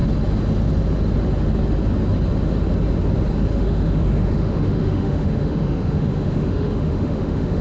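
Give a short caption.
Steady car cabin noise while driving slowly in traffic: a low rumble of engine and tyres on a wet road.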